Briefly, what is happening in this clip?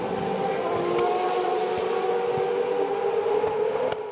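Formula Renault 3.5 cars' 3.4-litre naturally aspirated V8 engines at racing speed: several cars braking and downshifting, the pitch falling in steps with sharp cracks from the exhausts.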